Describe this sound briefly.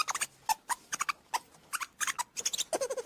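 A run of animal sounds. It opens with two loud, raspy calls.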